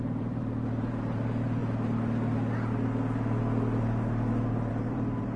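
Small sightseeing boat's engine running steadily with an even low hum.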